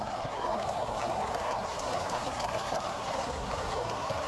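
Milkfish crowded in a harvest net thrashing at the surface: a steady churning splash of water.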